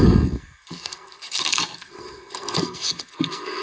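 Plastic DVD cases and discs being handled and shifted on a cardboard box, with a sharp clatter about one and a half seconds in and a few lighter clicks and rustles after it.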